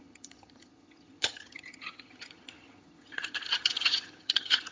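An egg being cracked and its shell pulled apart by hand: one faint tap about one and a half seconds in, then a cluster of faint crackles and clicks near the end.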